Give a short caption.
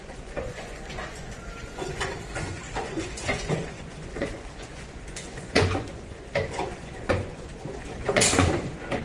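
Mice scrabbling and clambering over a glass tank and a row of rolling aluminium cans: irregular taps, clicks and scratching, with a few sharper knocks scattered through.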